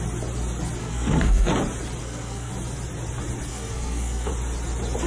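Steady hiss of water running from a bathtub tap, with two loud thumps close together about one and a half seconds in.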